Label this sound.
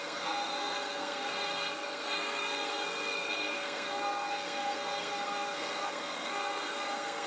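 router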